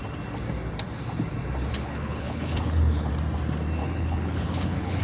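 Low, steady rumble of a motor vehicle, growing louder about two seconds in, with a few faint clicks.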